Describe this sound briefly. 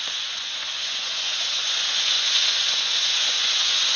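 Beef and lamb fat sizzling as they fry in a wide black metal pan, stirred with a metal slotted skimmer that scrapes and clinks against the pan.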